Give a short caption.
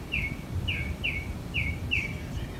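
A small bird chirping over and over, first in short clusters of a few notes.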